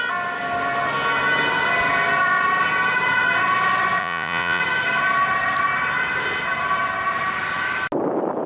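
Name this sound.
ambulance siren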